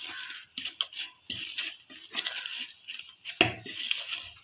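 A hand squeezing and kneading soft flour dough in a metal bowl: irregular squishing and fingers scraping against the metal, with one sharper knock about three and a half seconds in.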